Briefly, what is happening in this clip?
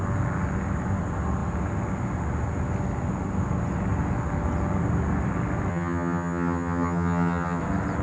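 Distant powered parachute engine droning steadily overhead, under a steady high chirring of insects.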